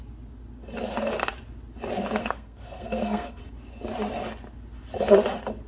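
Paper cups sliding and scraping across the floor as they are shuffled by hand, about once a second, six strokes.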